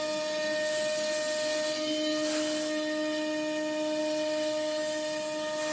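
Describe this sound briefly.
CNC router spindle whining steadily at one pitch as its cutter contours through hardwood form ply, the whine swelling and easing as the cut loads it, over a steady hiss from the air blast nozzle blowing chips out of the slot.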